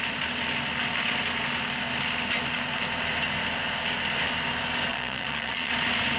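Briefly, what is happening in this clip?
Tractor engine running steadily while driving an ELHO Tornado 560 side-mounted boom mower cutting roadside brush: a loud, continuous mechanical drone with a high hiss that swells and eases.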